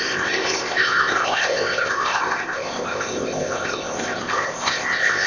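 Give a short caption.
Borewell drilling rig running: a steady, dense mechanical rattle over engine noise.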